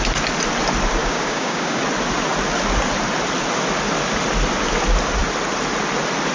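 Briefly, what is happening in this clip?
Creek water rushing over rocks in a steady wash, with a few brief low thumps.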